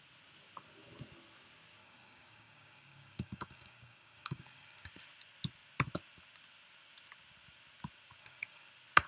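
Computer keyboard keystrokes, typed slowly and irregularly as single sharp clicks with pauses between them, busier in the middle stretch, over a faint steady hiss.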